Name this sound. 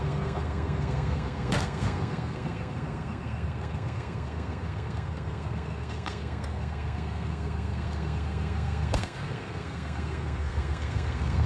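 gunfire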